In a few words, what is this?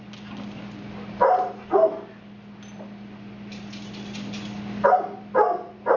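dog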